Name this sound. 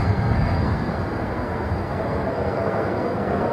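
tram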